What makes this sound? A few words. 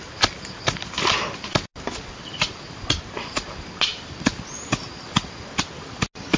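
pounding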